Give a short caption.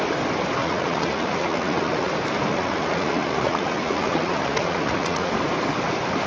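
Small mountain creek flowing over rocks: a steady, even rush of running water.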